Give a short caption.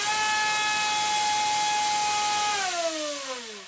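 Tarot TL3723 1700 kV brushless motor spinning a 6.5x6.5 APC pylon racer propeller on a thrust stand, with a loud rush of propeller wash over its whine.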